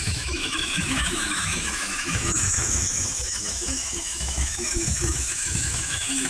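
Plarail toy train's small battery motor and gearbox whirring as the motor car runs round a plastic track, with its wheels rattling on the track. The high whir swells and fades about every three seconds as the car circles.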